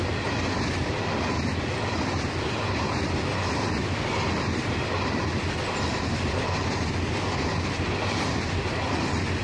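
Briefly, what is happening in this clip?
Grain hopper wagons of a freight train rolling past close by, with a steady rumble of wheels on rail and a repeating clickety-clack as the wheels cross rail joints.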